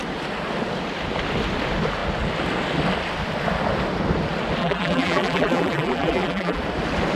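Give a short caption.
Wind rushing across the microphone over the wash of waves at the shoreline, a steady unbroken noise.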